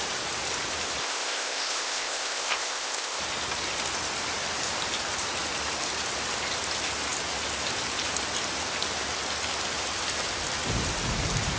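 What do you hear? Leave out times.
Rain falling steadily, a dense even hiss.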